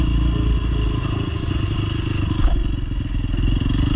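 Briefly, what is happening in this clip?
Dirt bike engine running under way.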